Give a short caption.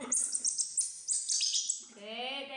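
A baby macaque squealing.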